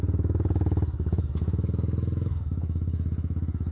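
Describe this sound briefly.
Yamaha R15 V2's single-cylinder engine running as the bike pulls away and rolls slowly over a rough dirt track.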